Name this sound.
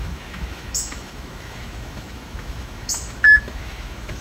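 timer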